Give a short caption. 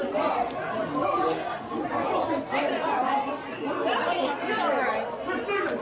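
Several people's voices talking over one another at once, loud and jumbled, with no single voice standing out.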